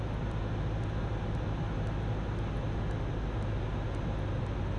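Cessna 172's piston engine and propeller running steadily in flight, a constant low drone with wind rush, heard from inside the cabin.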